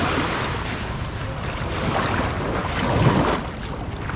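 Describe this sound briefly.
Small waves breaking and washing up the shore right at the microphone, in several surges that swell and ebb.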